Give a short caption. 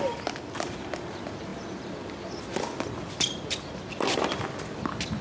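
Tennis rally on an outdoor hard court.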